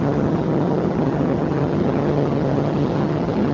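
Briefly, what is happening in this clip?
Ocean surf breaking on a long sandy Pacific beach: a steady, low wash of waves with no single break standing out.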